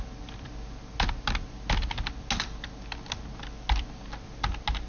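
Typing on a computer keyboard: irregular keystrokes, some coming in quick runs.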